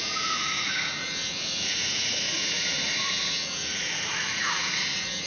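Electric T-blade hair trimmer buzzing steadily as it cuts short hair close to the skin around the ear.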